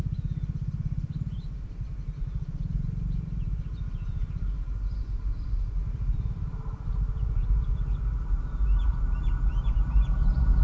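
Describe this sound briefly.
Twin ALCo WDM-3A diesel locomotives approaching under power, their low chugging engine rumble growing steadily louder.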